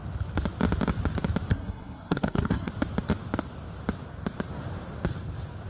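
Aerial fireworks bursting overhead: rapid volleys of sharp bangs and crackles come in clusters, with short lulls between them.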